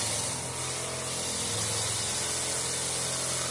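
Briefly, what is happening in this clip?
Three-spindle CNC wood turning lathe running and cutting wooden balusters: a steady hiss from the tools shaving the spinning wood over a steady motor hum.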